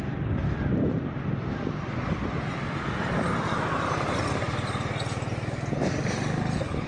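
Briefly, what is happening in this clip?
Motorcycle engine running steadily while the bike is ridden along a road, heard from the rider's seat.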